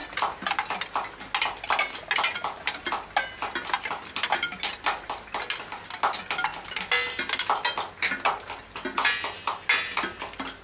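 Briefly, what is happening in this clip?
Dense, irregular clicking and ticking: many small sharp taps following one another unevenly, with brief lulls, and no steady tone beneath.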